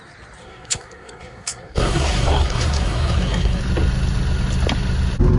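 A vehicle running with a steady low rumble that starts abruptly about two seconds in, after near silence broken by a couple of faint clicks.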